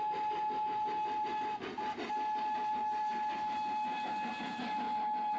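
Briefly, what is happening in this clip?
Steam locomotive whistle blowing the grade-crossing signal.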